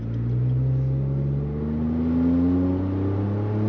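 Ford F-150 3.5 EcoBoost twin-turbo V6 accelerating through a 4-inch Pypes aftermarket exhaust, heard from inside the cab. The engine note climbs steadily in pitch as it pulls, a raspy 'ricer' sound, though a little deeper than before.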